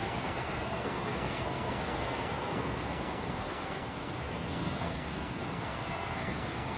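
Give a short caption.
Freight train of covered hopper wagons rolling through the station, a heavy, steady rumble and clatter of wagon wheels on the rails.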